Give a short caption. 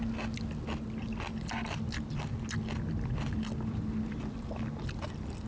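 People chewing and biting into soft dumplings close to the microphone, with frequent short clicks of chopsticks on plates and the board, and a low steady hum underneath for much of the time.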